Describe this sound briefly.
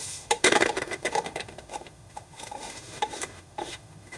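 Tortoise's claws clicking and scraping on a plastic hedgehog exercise wheel as it walks and turns the wheel.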